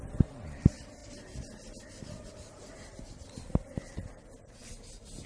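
Wax crayon rubbed over paper laid on a leaf, a steady rubbing on paper, with a few sharp taps: two in the first second and another about two-thirds through.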